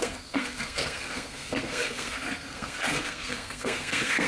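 Cardboard box being handled and opened: irregular scrapes, taps and rustles of cardboard, with a louder rustle near the end.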